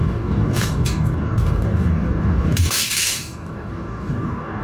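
Parcel packaging being handled and torn open: a couple of light clicks about half a second in, then a short loud rip of plastic or tape about two and a half seconds in.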